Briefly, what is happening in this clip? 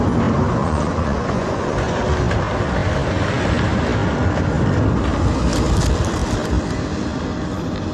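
Outdoor roadside ambience: a continuous low rumble with a few faint clicks, and no speech.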